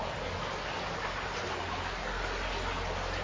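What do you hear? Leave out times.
Shallow stream, King's Beck, running over stones along the floor of a stone-arched tunnel: a steady rush of flowing water.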